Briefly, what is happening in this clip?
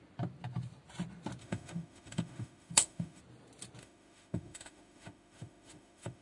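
Light scattered clicks and taps of a hand screwdriver and its bit being handled and fitted.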